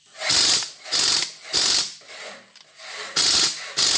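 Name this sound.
impact wrench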